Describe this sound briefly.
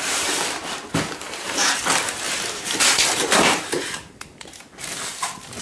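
Cardboard box being handled: rustling, scraping and crinkling of cardboard.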